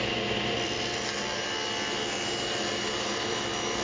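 Table saw with an Infinity Super General 10-inch, 40-tooth carbide general-purpose blade cutting through a wooden board: a steady sawing sound over the motor's hum that starts suddenly just after the beginning and holds an even level.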